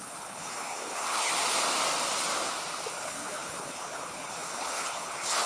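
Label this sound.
ocean waves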